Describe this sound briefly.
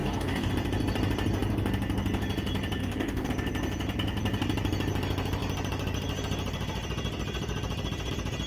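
Borewell rig drilling with a down-the-hole air hammer: a fast, steady pounding as the bit hammers into rock, over the rig's engine and compressor, with compressed air blasting cuttings out of the hole.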